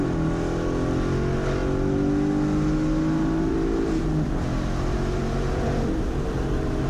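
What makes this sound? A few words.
car exhaust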